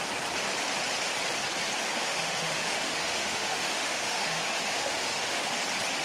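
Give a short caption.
Fast-flowing river rushing steadily past the bank, a constant, even wash of water noise.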